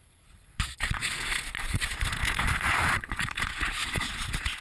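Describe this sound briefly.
Riding fast through snow.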